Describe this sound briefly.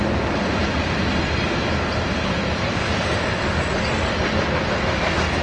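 A long freight train's cars, mostly tank cars, rolling steadily past on the rails: a continuous sound of wheels on track.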